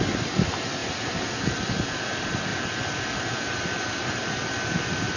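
Engine idling while its tight serpentine belt turns four alternators on a quad alternator bracket, all of them turning and charging. A steady high whine sits over the even running noise.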